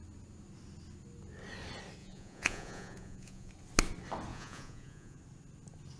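Scratchy strokes of a pen or marker drawing on a writing surface, with two sharp clicks about two and a half and four seconds in, the second the loudest.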